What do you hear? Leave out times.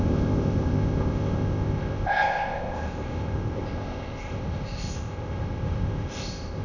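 Passenger coaches rolling past, their wheels rumbling on the rails and fading as the train pulls away.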